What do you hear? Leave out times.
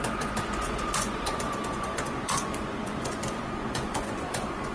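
Typing on a MacBook Pro laptop keyboard.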